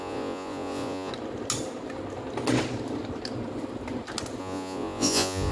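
A few sharp metallic clicks and clinks, the loudest about two and a half seconds in, as small metal parts at the chuck end of a Makita M8700 rotary hammer are worked with pliers and a thin pin.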